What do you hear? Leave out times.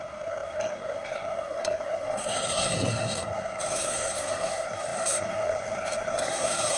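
Wood lathe running with a steady hum while a hand-held gouge cuts a spinning wooden vase blank, a rasping hiss that swells and breaks off with each cutting stroke.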